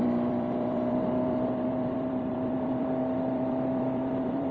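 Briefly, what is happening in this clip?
Motorcycle engine under way.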